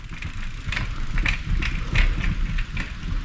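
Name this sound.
mountain bike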